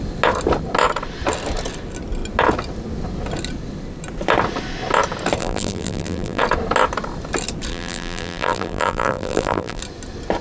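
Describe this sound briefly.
Freshly zinc-nickel-plated nuts and bolts hung on wires clinking against each other and the container as they are jiggled to keep them moving in the passivate bath.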